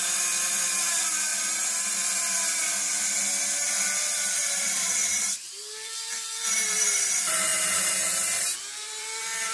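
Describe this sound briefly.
A high-speed rotary tool cutting metal: a high-pitched whine that sags and recovers in pitch as the wheel bites, over a steady abrasive hiss.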